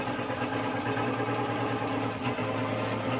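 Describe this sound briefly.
Mercury 135 Optimax direct-injection V6 two-stroke outboard running steadily.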